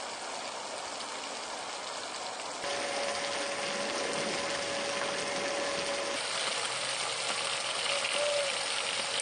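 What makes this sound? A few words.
shower spray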